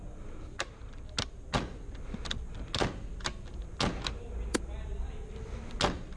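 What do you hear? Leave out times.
Airsoft guns firing single shots.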